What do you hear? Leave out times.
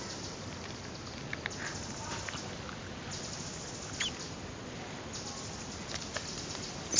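Monkeys squealing.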